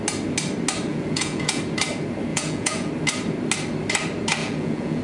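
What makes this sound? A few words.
hammer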